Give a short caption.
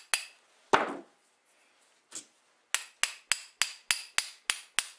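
Ball-peen hammer tapping a half-inch EMT steel conduit sleeve onto a snowmobile tie rod shaft, a friction fit that stiffens the rod against bending.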